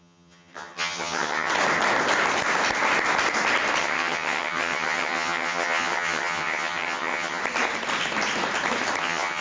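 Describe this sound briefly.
Audience applauding.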